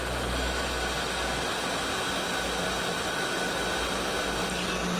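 Hot-air rework station blowing a steady hiss onto a circuit board while surface-mount capacitors are desoldered, capacitors suspected of being shorted.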